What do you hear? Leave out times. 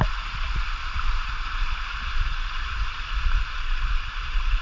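A mountain stream flowing steadily, with footsteps on a stony path and a low wind rumble on the microphone.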